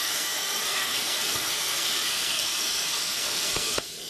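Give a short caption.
Hypertherm handheld plasma cutter cutting through the steel trailer tongue.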